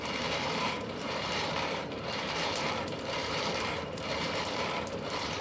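Forge blower driving air through burning coals: a steady, whirring, mechanical rush that swells in repeated surges. It cuts off suddenly near the end.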